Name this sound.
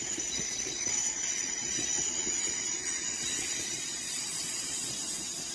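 train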